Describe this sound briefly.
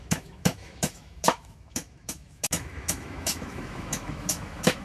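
Cleaver chopping and shaving the husk of young green coconuts on a wooden block.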